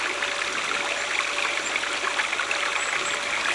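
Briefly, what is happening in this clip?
Mountain stream running over stones: a steady, even rush and trickle of water.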